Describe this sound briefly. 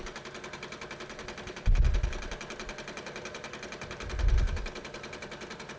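PM-727M milling machine running a fly cutter at 600 RPM through a light power-fed cut in steel, with a steady whine and hum. Loud low rumbles cut in several times at irregular spacing.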